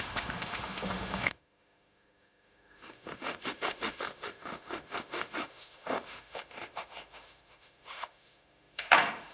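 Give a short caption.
Sesame-coated bread dough deep-frying in a pot of oil, sizzling and bubbling with scattered sharp pops.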